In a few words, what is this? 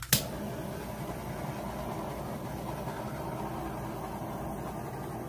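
butane torch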